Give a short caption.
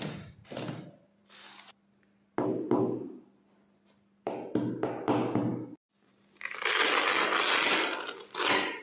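Clear plastic packaging rustling and crinkling while a pair of boxing gloves is unwrapped and handled, in short separate bursts with soft knocks of the gloves.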